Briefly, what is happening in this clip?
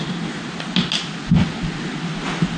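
Light, sharp clicks and taps, about eight of them at irregular intervals, of a small hand tool and plastic and metal parts knocking against a fishing spinning reel as its covers are worked off during disassembly.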